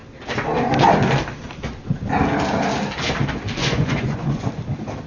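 Italian greyhound play-growling in two rough stretches, the second starting about two seconds in and lasting a few seconds.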